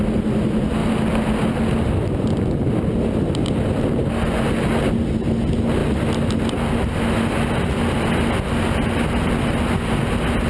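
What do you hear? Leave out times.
A 39-foot Outerlimits powerboat running at speed: a steady engine drone under wind rushing over the microphone and water rushing past the hull.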